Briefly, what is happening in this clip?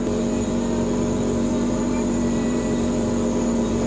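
Off-road vehicle's engine running at a steady speed, a constant even drone that holds the same pitch throughout.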